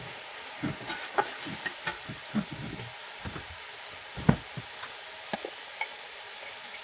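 Onion, ginger-garlic paste and ground spices sizzling steadily in hot oil in a metal pan while being stirred, with the stirring utensil scraping and knocking against the pan now and then; the loudest knock comes about four and a half seconds in.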